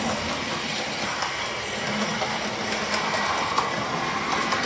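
OO gauge model train running on the layout's track: a steady faint motor whir and rolling noise, with a few light clicks of wheels over the rail joints.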